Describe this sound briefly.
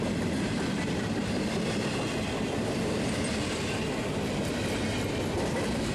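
Double-stack intermodal freight train rolling past close by: a steady, unbroken rumble and clatter of steel wheels on rail as container well cars go by one after another, with a wavering high ring over it.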